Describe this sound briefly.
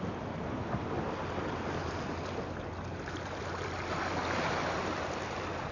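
Waves washing and lapping at the water's edge, rising and easing in a slow swell, with wind buffeting the microphone.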